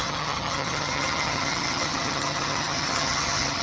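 Diesel engine of a tracked snow groomer (snowcat) running steadily as it drives past across the snow, a continuous low hum.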